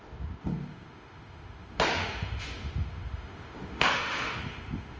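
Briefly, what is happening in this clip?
Baseball bat hitting pitched balls.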